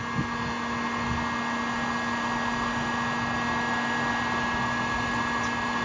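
Electric heat gun running steadily, blowing hot air onto a motorcycle ignition pickup coil to bring it up to engine temperature: an even rush of air with a low hum and a thin steady whine.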